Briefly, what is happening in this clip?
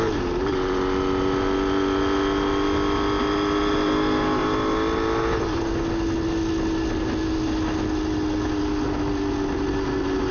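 Kawasaki 500 twin motorcycle engine heard from the rider's seat while riding on the road.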